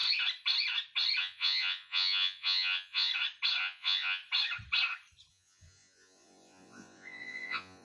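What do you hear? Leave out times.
Jungle bush quail calling.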